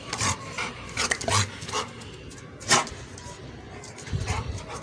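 Dog giving several short, sharp vocal sounds, the loudest about three seconds in, inviting play. A few soft low thumps follow near the end.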